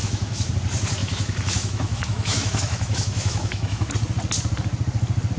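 A small engine running steadily, a low even pulsing hum, with scattered light clicks and crackles over it, the sharpest about four seconds in.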